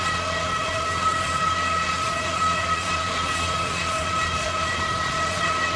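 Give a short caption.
Steady, high-pitched whine with evenly spaced overtones over a low rumble, from a parked jet airliner close by, holding the same pitch and level throughout.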